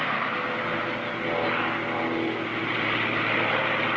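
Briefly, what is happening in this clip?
Traffic passing on the highway.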